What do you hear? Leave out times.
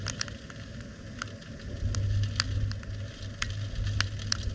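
Storm wind rumbling and buffeting the microphone in gusts, with rain crackling and ticking on surfaces.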